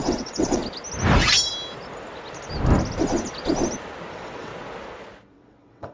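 Outdoor ambience with birds chirping in short repeated calls, and two sharp swishes, the louder one about one and a half seconds in with a brief ringing. It all cuts off shortly before the end.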